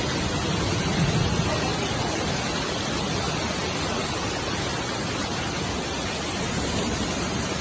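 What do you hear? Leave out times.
Fast-flowing floodwater surging down a street: a steady, even rushing of water.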